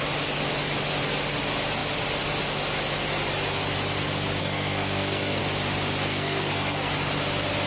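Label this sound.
car wash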